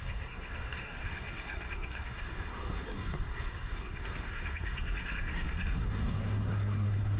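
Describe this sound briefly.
Insects chirping in rapid pulsed trills.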